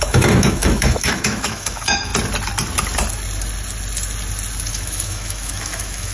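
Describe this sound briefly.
Slices of stale bread frying in hot oil in a frying pan, a steady sizzle.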